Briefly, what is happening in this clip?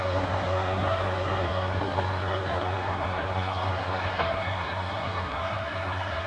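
Chizu Express HOT3500-series diesel railcar pulling away and running off down the line, its engine and wheels fading steadily as it goes, with a few faint clicks over the rail joints.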